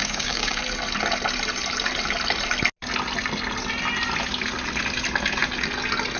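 Water from a small solar-powered pond pump pouring out of a tube into a shallow pebble-filled pond, a steady splashing trickle. It breaks off for an instant about two and a half seconds in.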